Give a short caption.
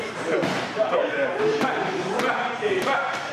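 Boxing gloves striking a wall-mounted uppercut bag.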